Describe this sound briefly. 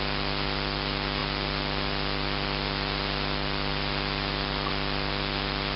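Steady electrical hum with a hiss, holding the same pitch and level throughout.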